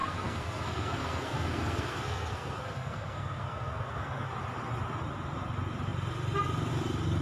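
Steady low rumble of a motor vehicle's engine close by, growing louder near the end, with a short horn-like toot about six and a half seconds in.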